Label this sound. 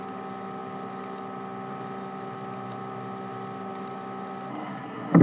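electrical hum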